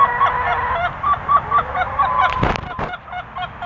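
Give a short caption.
Chickens clucking.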